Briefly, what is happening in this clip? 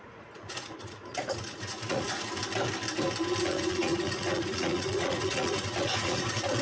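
A few soft clicks.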